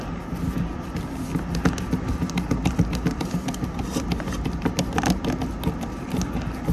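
Hand screwdriver driving screws back into a dishwasher drain pump's metal mounting: a run of small, irregular clicks and taps.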